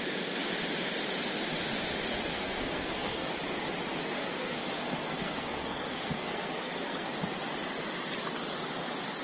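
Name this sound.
dam spillway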